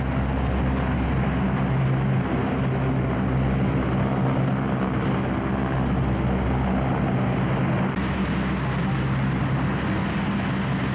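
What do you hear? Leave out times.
Aircraft engines running steadily: a deep, even drone with a held pitch that does not rise or fall.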